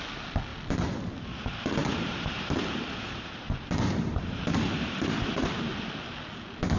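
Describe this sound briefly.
Aerial firework shells bursting overhead.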